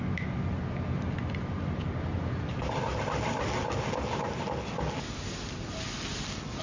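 An egg cracks once against a glass bowl. Then a chef's knife chops garlic on a wooden cutting board in quick strikes, about five a second for two seconds. Near the end, food sizzles in a frying pan.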